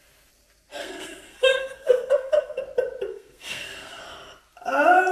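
A woman's wordless vocal reactions: a quick run of short, choppy breathy vocal bursts, about four a second, then a long breathy exhale, then a loud drawn-out vocal sound rising in pitch near the end.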